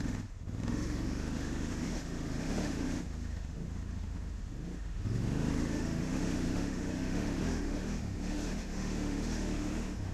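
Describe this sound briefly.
KTM 950's V-twin engine on the move.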